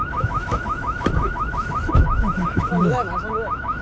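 Car alarm going off: a rapid warbling chirp repeating about seven times a second, with a couple of knocks and a faint voice underneath.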